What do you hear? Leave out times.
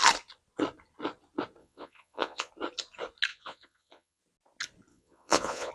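Close-miked eating sounds of a person chewing mouthfuls of food, with crisp crunching and wet mouth clicks in bursts separated by short quiet gaps.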